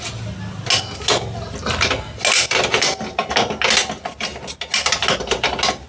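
Steel wheel spokes clicking and clattering against each other and the drum hub as they are worked by hand into the hub flange while lacing a spoked wheel. Sharp irregular metallic clicks, several a second.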